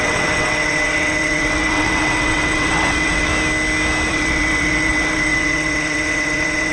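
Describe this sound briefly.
Electric motor and propeller of a Multiplex FunCub RC model plane, heard from a camera on board.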